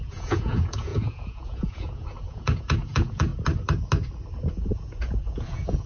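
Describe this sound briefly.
A spoon stirring stew in a stainless steel camp pot, with light scraping and small knocks against the metal.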